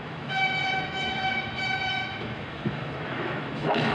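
A horn sounding for about two seconds: one steady high tone with a brief break partway through. Near the end comes a short, loud rush of noise.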